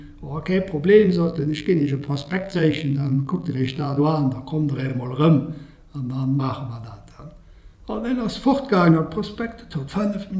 vianden, local dialect
A recording of the local Vianden dialect here spoken as an demonstration by Franz Klasen.
Stereo field indoor recording.
Vianden, lokaler Dialekt
Eine Aufnahme vom lokalen Viandener Dialekt, hier freundlicherweise vorgeführt und gesprochen in einer Demonstration von Franz Klasen. Stereophone Innenaufnahme.
Vianden, dialecte local
Un enregistrement du dialecte local de Vianden, aimablement présenté et prononcé par Franz Klasen. Enregistrement stéréo en intérieur.
Project - Klangraum Our - topographic field recordings, sound objects and social ambiences
Vianden, Luxembourg, 5 October 2011